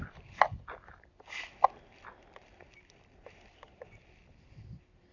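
Handling noise from a radio transmitter and its neck-strap lanyard: a few scattered sharp clicks and knocks, the loudest about a half and one and a half seconds in, with soft rubbing and low thumps between.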